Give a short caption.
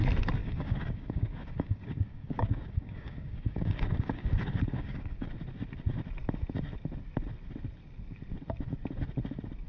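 Mountain bike rattling and clattering down a rough dirt trail: tyres rumbling over dirt and roots, with the chain and frame knocking in rapid clicks.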